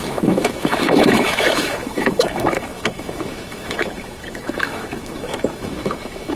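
Water splashing as a hooked musky thrashes at the surface beside a small boat. The biggest splash comes a little over half a second in, followed by smaller splashes and knocks.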